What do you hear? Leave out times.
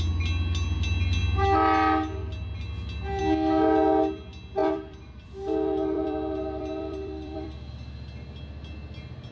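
A train passing with a heavy low rumble while its multi-tone horn sounds four blasts, long, long, short and long: the standard warning for a grade crossing.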